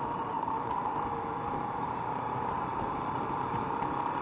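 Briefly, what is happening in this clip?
Mondial MH Drift motorcycle running steadily under way, its engine note drifting slightly up and down with speed over a steady rush of road and wind noise.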